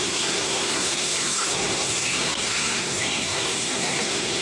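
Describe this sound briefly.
Boiled mung dal sizzling faintly in oil in a metal karahi while a spatula stirs it, with a few light scrapes and taps of the spatula on the pan. It is the stage where the dal is stir-fried into the spiced chicken skin.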